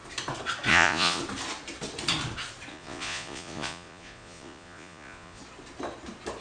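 Border Collie making dog noises while play-fighting with a cat, loudest about a second in, with short scuffling knocks.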